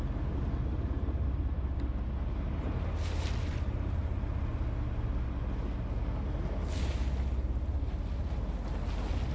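Steady low hum of a boat's engine under wind on the microphone and the wash of the sea, with two short hisses about three and a half and seven seconds in.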